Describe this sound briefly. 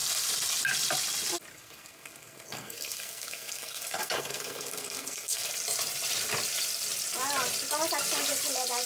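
Sliced hot dog sausages sizzling as they fry in oil in an aluminium pot, with a metal spoon clicking against the pot as they are stirred.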